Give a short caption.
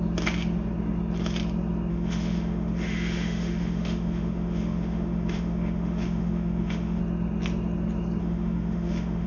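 Biting and chewing on a crisp fried bean taquito, with scattered small crunches over a steady low hum.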